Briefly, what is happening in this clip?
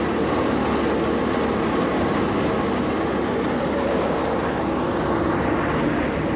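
Tractor-driven Sultan wheat thresher running at a steady speed while threshing wheat: a loud, unchanging mechanical drone with steady tones.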